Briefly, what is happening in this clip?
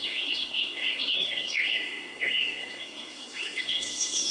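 Songbirds chirping and singing: many short, quick notes.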